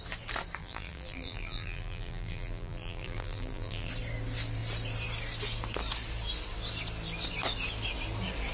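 Sparrows chirping in short calls, with a few sharp clicks, the loudest near the end, over a low steady hum.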